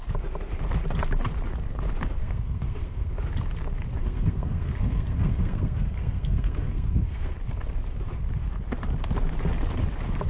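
Mountain bike descending a rough trail: wind rushing over the action camera's microphone, with tyres and the bike's frame and chain rattling and knocking continually over the rough ground.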